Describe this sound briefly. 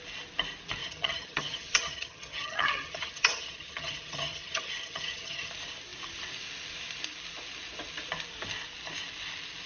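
Wooden spoon stirring dried anchovies in a nonstick frying pan, with light scraping, clicks and a faint sizzle.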